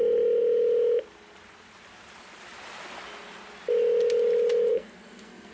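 Telephone ringback tone: two steady rings, each about a second long, the second starting about three and a half seconds in, with a faint hiss between them.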